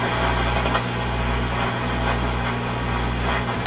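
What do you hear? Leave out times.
A Grunow 1191 all-wave tube radio's loudspeaker giving off shortwave static and hiss while the dial is tuned across the band.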